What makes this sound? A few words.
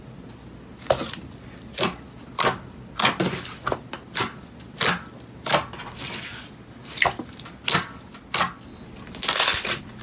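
slime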